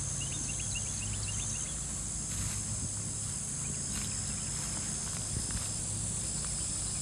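Outdoor ambience in overgrown summer grass: insects buzzing steadily at a high pitch over a low steady hum, with scattered rustles and soft footsteps through the grass, and a few short bird chirps about half a second in.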